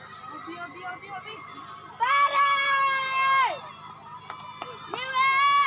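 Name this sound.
crowd cheering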